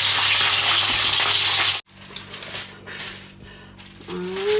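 Sea bream frying in a lidded frying pan: a loud, steady sizzle that cuts off suddenly about one and a half seconds in. After that only quieter scattered sounds remain, with a short hum near the end.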